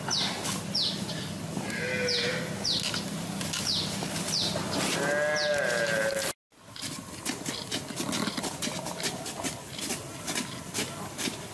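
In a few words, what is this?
digging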